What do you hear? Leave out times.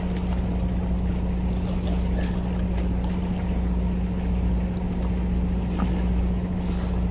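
Steady low engine hum with a low rumble, over wind on the microphone and moving water, with a few light splashes as a goliath grouper is handled at the water's edge.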